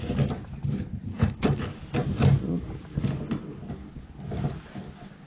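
Scattered light clicks and taps of metal parts being handled as a telescoping car antenna mast is twisted onto its base.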